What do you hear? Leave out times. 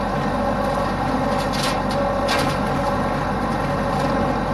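Massey Ferguson 383 diesel tractor engine running steadily at working speed while mowing pasture with a rotary cutter (bush hog).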